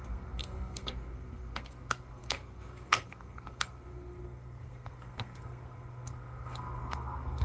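Multimeter test probes and a small cylindrical battery being handled: about a dozen light, irregular clicks and taps, with a faint low hum underneath.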